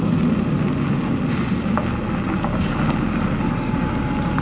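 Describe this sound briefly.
Diesel transit bus engine running as the bus comes up close.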